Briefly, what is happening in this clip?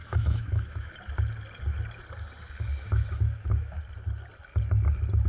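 Scuba regulator breathing heard underwater: a few short hissing inhalations, with long low bubbling rumbles of exhaled air between them.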